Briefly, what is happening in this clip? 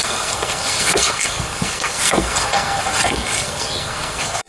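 A kitchen knife slicing tomatoes on a wooden chopping board, a sharp tap each time the blade meets the wood, at an uneven pace.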